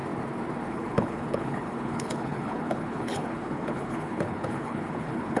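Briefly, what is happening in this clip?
Light, irregular clicks and taps of a stylus writing on a tablet screen, over a steady low electrical hum and room noise.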